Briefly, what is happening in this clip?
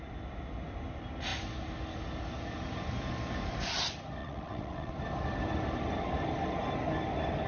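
Class 66 diesel freight locomotive with its two-stroke EMD V12 engine, drawing a rake of loaded gypsum wagons. The engine and wheel noise grow louder as it approaches and passes. Several short sharp noises cut across it.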